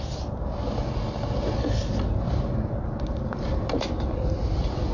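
Sewer inspection camera's push cable being pulled back by hand onto its reel: a steady low rumble with a few faint clicks, about two and four seconds in.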